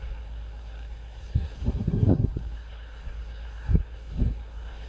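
Ford 7610 tractor's four-cylinder diesel engine running steadily under load while pulling a three-furrow plough. Irregular low buffeting gusts come about one and a half seconds in and twice more later.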